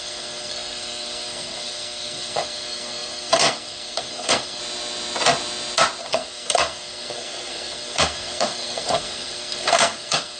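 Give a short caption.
Woodland Scenics Dust Dabber cleaning putty being pressed onto and pulled off a plastic model building roof, giving a couple dozen irregular sharp clicks and sticky pops. A steady electrical hum runs underneath.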